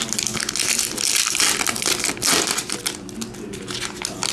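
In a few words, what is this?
foil wrapper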